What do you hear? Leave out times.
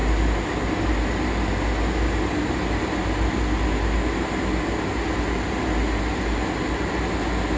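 Cumin seeds sizzling steadily in hot oil in a kadhai, over the steady hum of an induction cooktop's cooling fan.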